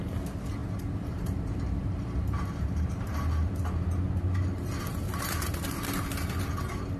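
Steady low background rumble, with a short burst of rustling and clicking about five and a half seconds in.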